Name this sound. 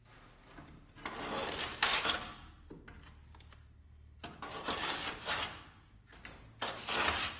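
putty knife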